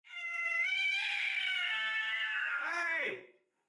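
Domestic cat yowling at its own reflection in a mirror: one long, drawn-out call that drops sharply in pitch at the end.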